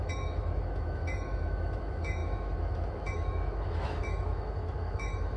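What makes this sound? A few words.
diesel locomotive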